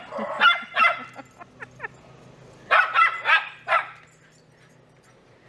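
Miniature schnauzers barking in sharp, high-pitched yaps at a squirrel overhead. A few barks come at the start, then a quick run of four about three seconds in, after which it goes quieter.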